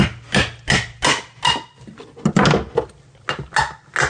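Hammer driving a nail into a metal jar lid to punch holes: about ten sharp taps in two runs, the first five evenly at about three a second, then a short pause and a few more.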